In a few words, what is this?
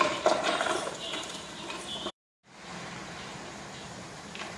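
wooden crate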